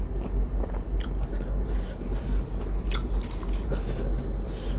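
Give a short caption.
Close-miked mouth sounds of eating khanom jeen rice noodles and chicken feet.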